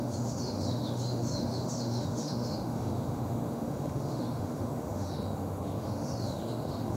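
Japanese white-eye singing: a fast run of high, down-slurred twittering notes, a sparser stretch, then a second rapid burst near the end, over a steady low background hum.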